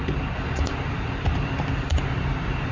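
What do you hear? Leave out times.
Typing on a computer keyboard.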